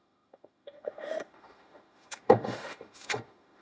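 A person sipping and swallowing from a mug, with faint small mouth clicks early and a few short, sharp sips or knocks in the second half.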